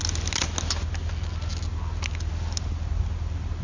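Bypass pruning shears cutting through a dormant grapevine cane: one sharp snap about half a second in, followed by a few fainter clicks of the blades.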